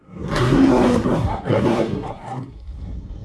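A roar in the manner of the MGM lion logo, in two loud surges about a second long each, then tailing off.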